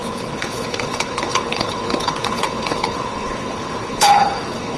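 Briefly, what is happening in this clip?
Light clicks and taps of kitchenware as broth is poured into a stainless skillet.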